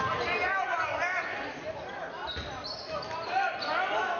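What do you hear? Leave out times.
A basketball being dribbled on a hardwood gym floor, the bounces set against the steady chatter and shouting of a crowd in a large echoing gym.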